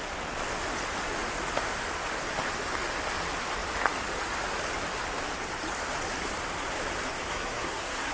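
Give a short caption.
Steady rush of flowing river water, with a few faint knocks here and there.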